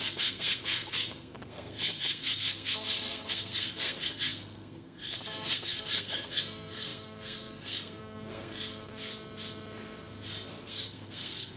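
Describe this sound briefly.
A damp sponge and fingertips rubbed over the unglazed foot of a ceramic teapot, in several runs of quick back-and-forth strokes, with a faint squeak in places.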